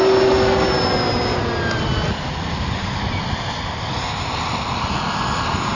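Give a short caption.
Electric ducted-fan RC model jet flying.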